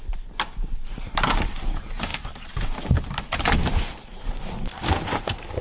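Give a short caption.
A Weimaraner in labour rolling and digging in her whelping box: irregular knocks of her paws and body against the box's sides, with scratching and rustling of the fleece blanket, the restless nesting of a bitch about to whelp.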